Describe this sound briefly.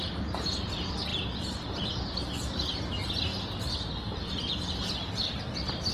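Many small birds chirping continuously, dense and overlapping, over a steady low rumble.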